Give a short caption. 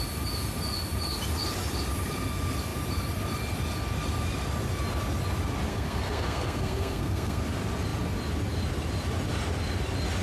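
A long freight train rolling through a tight curve, its steel wheels squealing against the rails in several steady high tones over the rumble of the cars.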